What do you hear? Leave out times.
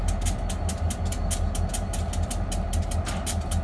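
Diesel locomotive engine running with a steady low drone as the train approaches slowly.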